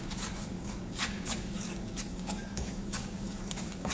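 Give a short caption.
Wooden spatula stirring and mashing cooked red kidney beans in a nonstick frying pan: an irregular run of scrapes and taps against the pan, over a steady low hum.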